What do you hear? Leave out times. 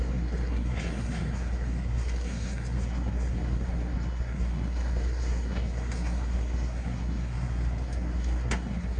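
Tennis rally.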